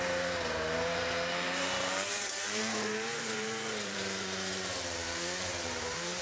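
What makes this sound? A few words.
snowmobile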